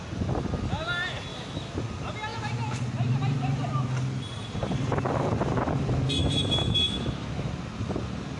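City street traffic with vehicles running past, people's voices, and a vehicle horn honking briefly about six and a half seconds in.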